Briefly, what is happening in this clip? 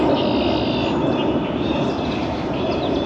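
Water splashing in short bursts as a hooked carp thrashes at the surface during the fight, over a steady outdoor rush.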